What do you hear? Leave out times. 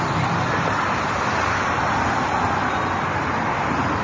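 Steady rush of traffic from cars passing on a multi-lane highway, mostly tyre and road noise with a faint low engine hum underneath.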